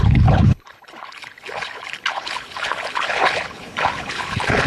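Muddy water splashing and sloshing during hand fishing in a shallow pond, cutting off abruptly under a second in; after that only faint, scattered splashes and knocks.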